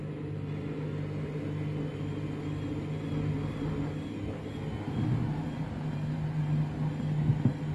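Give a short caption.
Candy front-loading washing machine running with a full load of wet towels, its motor humming steadily as the drum turns. A few heavy knocks from the drum and load break through.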